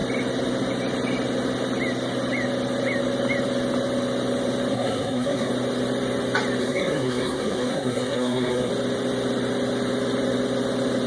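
An engine idling steadily, a low hum with a few steady tones in it. A few short high chirps sound about one and a half to two and a half seconds in and again partway through, and there is one faint click.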